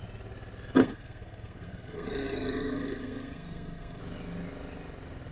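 Motorcycle engine running at low speed as the bike rolls forward, louder for a moment between about one and a half and three seconds in. A single sharp click about half a second in.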